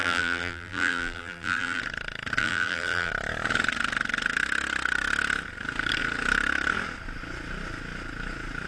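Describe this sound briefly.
ATV engine running under throttle over a rough trail, easing off briefly a few times and picking up again.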